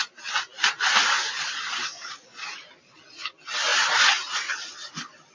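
Rustling of a disposable isolation gown being unfolded and pulled on, the sleeves going over the arms: short rustles with two longer ones, about half a second in and around three and a half seconds in.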